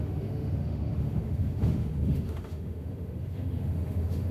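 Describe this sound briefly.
Cabin sound of a city bus on the move: a steady low engine drone and road rumble throughout.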